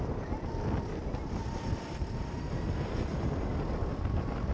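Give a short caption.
Kart engine heard from on board, rising steadily in pitch as it accelerates.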